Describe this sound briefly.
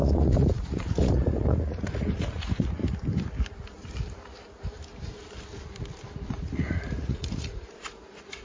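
Gloved hands placing and pressing down a pollen patty on the wooden top bars of a beehive's frames: scattered light clicks and rustles of handling.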